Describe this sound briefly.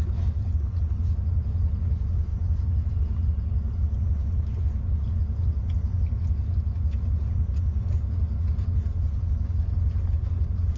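A loud, steady low rumble that does not change.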